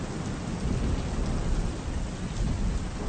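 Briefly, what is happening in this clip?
Heavy rain pouring steadily.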